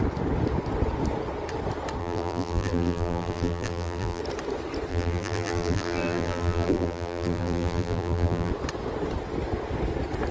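Wind rushing over the microphone of a camera on a moving bicycle: a steady low rumbling noise, with a few faint clicks.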